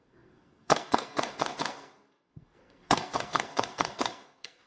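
Gas blowback airsoft gun firing two quick strings of about six sharp shots each, roughly two seconds apart, with one weaker shot just after the second string.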